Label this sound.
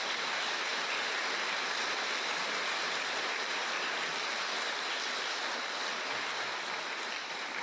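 applause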